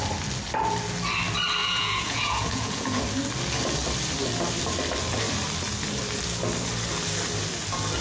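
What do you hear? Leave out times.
Green beans, shallots, garlic and chilies sizzling in hot oil in a wok, stirred and tossed with a spatula that scrapes and now and then knocks against the pan.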